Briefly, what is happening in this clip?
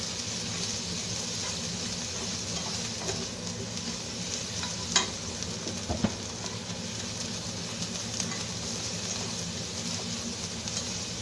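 Broccoli and rice sizzling in a hot frying pan as they are stir-fried with a spatula: a steady frying hiss with occasional sharp clicks.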